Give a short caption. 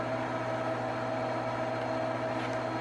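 TIG welding.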